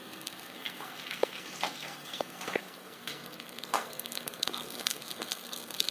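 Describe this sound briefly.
Hot deep-fried urad dal fritters (boras) hissing and crackling as they are dropped into cold sugar syrup and the syrup soaks into them.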